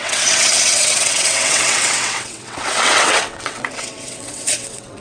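Crinkly rustling as packets are rummaged through inside a ceramic canister. A second, louder rustle comes about three seconds in, and a few light clicks follow near the end.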